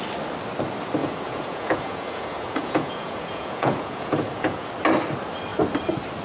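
Chevrolet SUV hood latch worked by hand: a series of sharp metallic clicks and knocks, the loudest about four and a half seconds in as the hood is released and swung up.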